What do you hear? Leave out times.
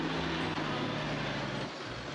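Toyota Land Cruiser 80 series engine pulling hard under load as the 4x4 crawls up out of a dirt ditch.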